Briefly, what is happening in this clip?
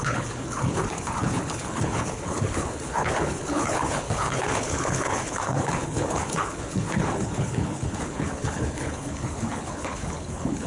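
A ridden horse's hoofbeats thudding rhythmically on the soft sand footing of a covered arena.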